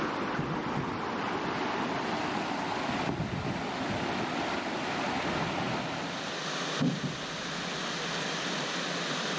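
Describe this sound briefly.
Waterfall: a steady, loud rush of falling water.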